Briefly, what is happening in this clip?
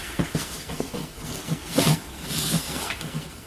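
Handling noises as a small metal chainsaw carburetor is picked up, turned and rested on a wooden workbench.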